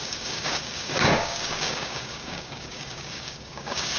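Steamed brown-rice and mugwort rice-cake dough turned out of a steamer basket onto a wooden cutting board, with one sharp thump about a second in, amid handling noise from the gloved hands and paper liner.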